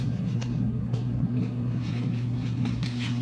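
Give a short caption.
Paper cutouts being handled, peeled and folded, giving repeated irregular crinkling and rustling over a steady low hum.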